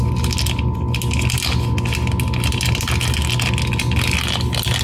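Slime being squished and stretched between the fingers, giving dense, irregular clicks and crackles.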